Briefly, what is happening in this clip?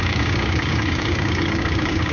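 Mercedes-Benz O-400RSD coach's diesel engine idling steadily.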